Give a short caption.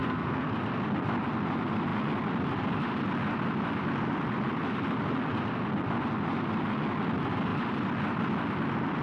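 Rocket launch: the engine exhaust roars steadily at an unchanging level.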